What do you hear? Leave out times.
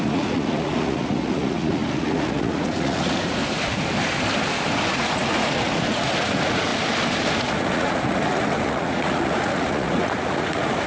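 Yellowstone's Mud Volcano, a steaming, bubbling mud pool, giving a steady rushing, churning noise.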